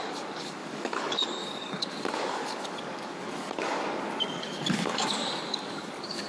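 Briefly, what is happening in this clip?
Tennis rally on an indoor hard court.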